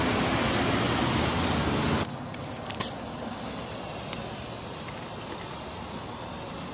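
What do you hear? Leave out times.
Road traffic noise: cars passing with a steady rumble that builds a little.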